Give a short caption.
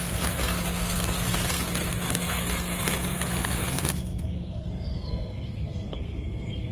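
Wire sparklers burning with a fizzing crackle.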